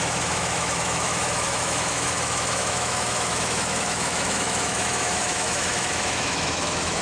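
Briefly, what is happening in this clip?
Old tractor engines running steadily as tractors drive past.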